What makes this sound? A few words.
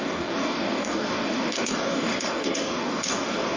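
plastic card charger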